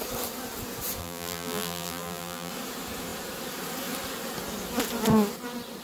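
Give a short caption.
Honey bees buzzing around the entrances of an AZ hive container: a steady hum of flying bees, with a few brief, louder buzzes.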